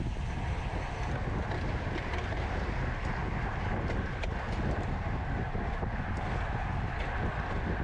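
Steady wind rush on the microphone of a camera riding on a road bike at race speed, with a few faint clicks.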